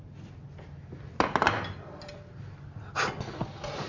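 Kitchen utensils scraping and clattering on a wooden serving board while a dish is plated, in two short bursts: one about one and a half seconds in, another about three seconds in.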